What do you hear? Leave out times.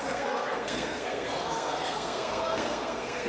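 Table tennis balls clicking off tables and paddles from games around a large, echoing hall, over a murmur of voices.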